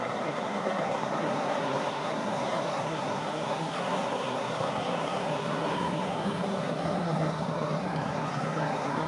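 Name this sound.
truck horn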